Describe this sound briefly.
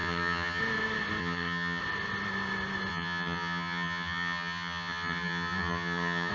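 KTM sport motorcycle's engine heard onboard at track pace.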